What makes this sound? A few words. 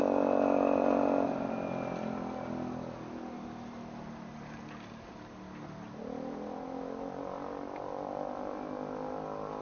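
vehicle engine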